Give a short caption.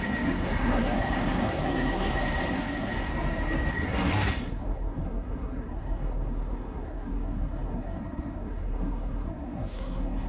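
Subway train heard from inside the car: a steady running rumble, with a motor whine that falls in pitch as the train slows.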